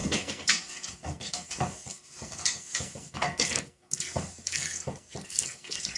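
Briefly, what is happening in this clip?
Pet dogs making noise in the background in irregular short outbursts, with some pitched, voice-like yelps. Short liquid squirting sounds from food-colouring squeeze bottles come in between.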